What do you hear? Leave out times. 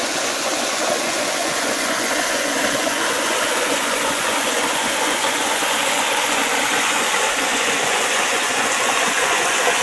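Small rocky stream running steadily, its water pouring over a little cascade into a pool.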